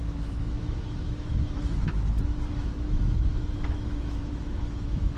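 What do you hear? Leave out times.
JCB backhoe loader's diesel engine running steadily with a level hum while the backhoe bucket works loose gravel, with a few sharp clinks of stones.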